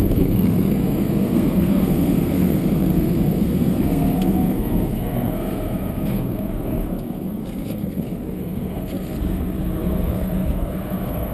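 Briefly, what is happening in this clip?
BMW 320d's four-cylinder turbodiesel engine working hard at track pace, with heavy road and tyre noise, heard from inside the cabin.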